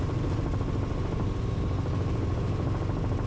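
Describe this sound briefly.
Helicopter engine and rotor running steadily in flight: a constant loud drone with a dense low beat and a few steady whining tones, unchanging throughout.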